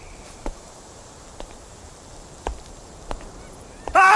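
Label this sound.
gunshot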